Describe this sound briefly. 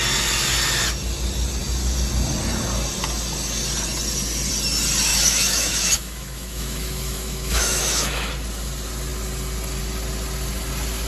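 Cordless drill spinning a drill brush scrubbing cloth car-seat upholstery.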